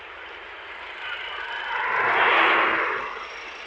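A vehicle passing close by on the road, its noise swelling over about a second and a half and fading away again.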